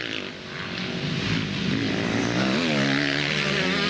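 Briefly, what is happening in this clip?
Motocross bikes' engines revving up and down as riders pass one after another, several bikes heard at once, near and further round the track.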